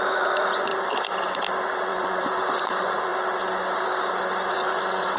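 Steady low hum at two pitches, one an octave above the other, over a soft hiss. A few faint sharp clicks sound about a second in and near 3 s, along with some short high chirps.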